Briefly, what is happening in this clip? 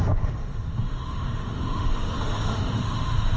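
Yamaha WR250R's single-cylinder four-stroke engine running continuously as the motorcycle is ridden, its loudness swelling and easing throughout.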